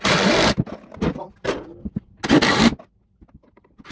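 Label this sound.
cordless drill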